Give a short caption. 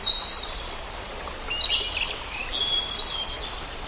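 Outdoor nature ambience: birds chirping and calling in short, quick phrases over a steady background hiss.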